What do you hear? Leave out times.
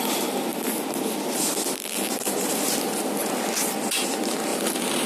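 Gloved hands handling a dog's foreleg on a clinic exam table.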